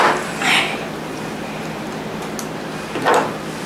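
Wooden spring clothespins being handled and clipped on, giving a sharp clack right at the start, a smaller one just after, and another short clack about three seconds in.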